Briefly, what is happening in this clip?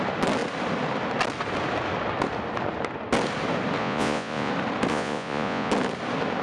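Daytime fireworks display: a dense, rapid barrage of aerial bangs and crackling salutes.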